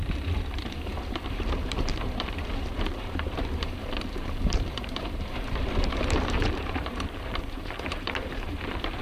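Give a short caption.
Mountain bike riding noise picked up by an action camera on a rider: a steady low rumble of wind and trail noise on the microphone, with frequent sharp clicks and rattles as the bike jolts over roots and rocks on forest singletrack.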